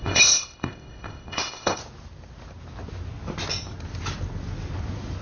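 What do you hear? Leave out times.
Metal hand tools and brake parts clinking as they are handled.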